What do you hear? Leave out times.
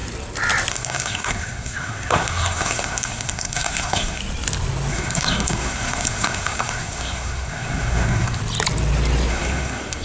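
Chunks of dry dirt crumbled and broken by hand into a tub of muddy water: crumbly crackles, sharp snaps and small splashes.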